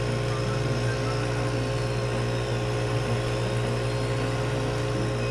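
Laser cutter running as it cuts a pick-shaped outline into a thin wooden sheet: a steady electrical hum with a few faint steady whines, the head's nozzle blowing air at the cut.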